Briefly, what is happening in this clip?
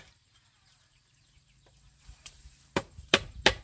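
Chisel being struck with a wooden mallet to cut a rectangular hole into the wall of a bamboo post. The sharp knocks come singly and in quick runs of several, with short pauses between runs, over a low rumble.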